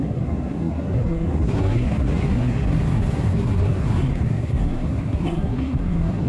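Road traffic on a busy street: a steady rumble of passing cars and motorbikes.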